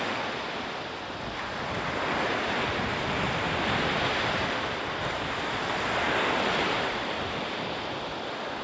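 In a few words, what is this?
wind and waves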